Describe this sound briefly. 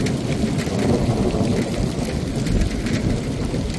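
A low, steady rumble of thunder rolling on with light rain falling. The thunder comes from a supercell, and no single sharp crack stands out.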